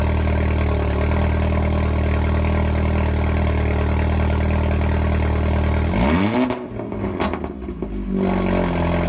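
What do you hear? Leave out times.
Audi TT Mk2 running through a Cende aftermarket exhaust on a cold start, at a loud, steady idle.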